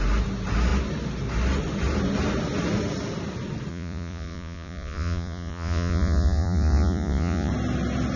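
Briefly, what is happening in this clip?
Heavy diesel earthmoving machinery working: a deep engine rumble that swells under load several times and eases between.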